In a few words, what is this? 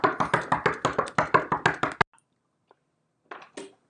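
knocking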